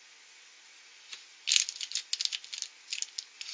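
Small plastic toy figure being handled between fingers and long nails: a quick, irregular run of light clicks and crinkles that starts a little under one and a half seconds in, after a quiet start.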